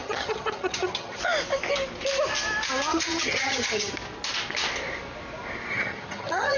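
A woman laughing in repeated bursts, with a short rising-and-falling vocal sound near the end.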